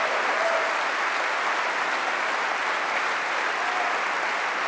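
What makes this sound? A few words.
audience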